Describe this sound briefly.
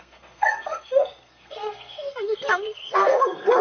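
Dogs barking and whining at a fence, many short barks and yelps with brief pauses between.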